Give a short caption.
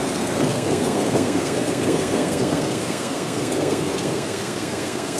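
Thunderstorm: steady rain hissing, with two long rolls of thunder.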